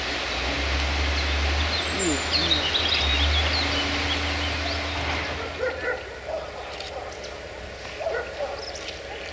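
Outdoor ambience: a steady low rumble, loudest through the first half, with birds chirping, more clearly in the quieter second half.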